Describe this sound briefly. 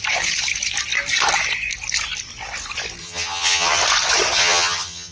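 Shallow muddy water splashing and sloshing in irregular bursts as hands thrash in it to catch carp.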